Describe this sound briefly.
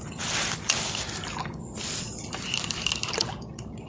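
Small spinning reel and rod being worked during micro jigging.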